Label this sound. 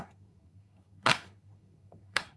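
pop it toy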